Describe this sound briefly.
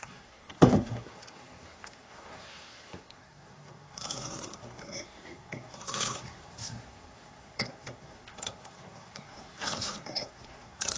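Metal clicks, knocks and scrapes from hands working around a cast iron engine cylinder clamped in a milling-machine vise.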